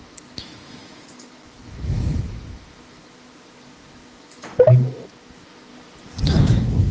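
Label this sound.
breathing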